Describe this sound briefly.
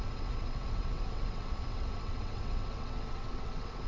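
Cabin noise of a Robinson R66 helicopter in cruise flight: a steady low rumble from the rotor and its Rolls-Royce RR300 turbine, with a few steady whining tones over it.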